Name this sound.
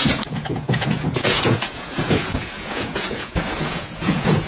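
tap water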